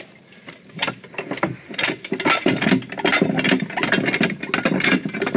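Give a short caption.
Simplex lever-operated rack jack being pumped by its handle, its metal ratchet parts clattering and clanking with each stroke as it lifts the building's frame.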